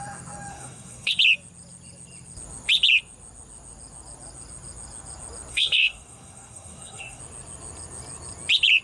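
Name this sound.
bulbul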